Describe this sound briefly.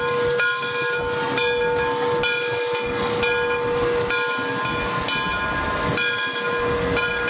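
Frisco 1630, a 2-8-0 steam locomotive, working slowly.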